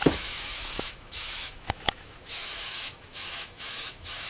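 Aerosol spray-paint can hissing in a string of short bursts, each about half a second to a second long, as the painter sprays on and off while coating a case. There are two sharp clicks about two seconds in.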